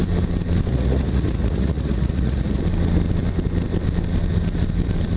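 Weight-shift trike's engine and propeller running steadily in flight, a constant low drone.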